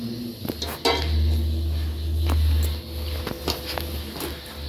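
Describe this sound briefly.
Metal ladle and large aluminium cooking pot being handled.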